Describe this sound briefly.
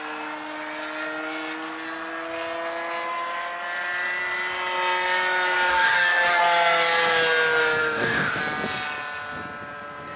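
Ultimate aerobatic RC model plane flying overhead, its engine and propeller droning.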